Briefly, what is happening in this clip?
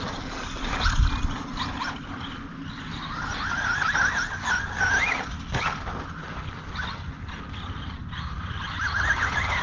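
Traxxas Bandito RC buggy with a Velineon VXL-3s brushless motor, whining up and down in pitch in repeated bursts of throttle as it is driven, with knocks and scrapes from the tyres and chassis over rough ground.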